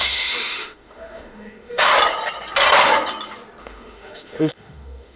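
A lifter ending a warm-up set of barbell back squats and racking the loaded bar: two loud bursts about one and a half and two and a half seconds in, then a short knock about four and a half seconds in.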